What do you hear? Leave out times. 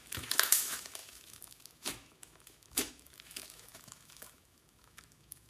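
Glossy slime full of foam beads being stretched, folded and squeezed by hand: wet crackling and squishing in irregular bursts.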